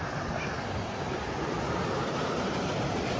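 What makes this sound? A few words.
ocean waves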